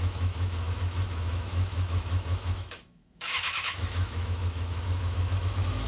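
Kawasaki Balius 250 cc inline-four motorcycle engine running, then cutting out about three seconds in and starting again half a second later. Near the end it sags and stalls as the clutch is let out to test its engagement point.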